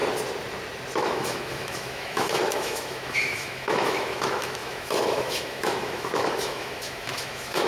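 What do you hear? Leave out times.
Tennis ball struck back and forth with rackets in a practice rally.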